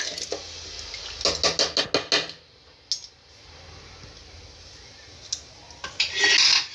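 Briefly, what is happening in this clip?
Metal ladle clinking and scraping against the inside of a pressure cooker while mutton in water is stirred, in several short bursts.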